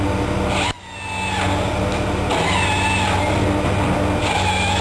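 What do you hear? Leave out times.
Forestry harvester's diesel engine running steadily under a wavering hydraulic whine that rises and falls as the boom and harvester head work the logs.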